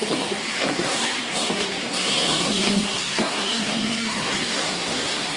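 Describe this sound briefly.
Two R/C monster trucks launching together and racing over a concrete floor: the sound starts suddenly at the launch into a steady high whir of motors, gears and tyres, with scattered knocks as the trucks bounce.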